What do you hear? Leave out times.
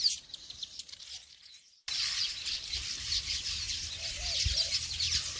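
Birds chirping and twittering in a continuous chorus of short, high calls.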